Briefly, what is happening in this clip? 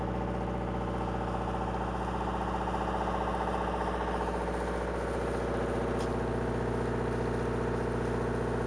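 A boat's engine running steadily at a constant, even hum.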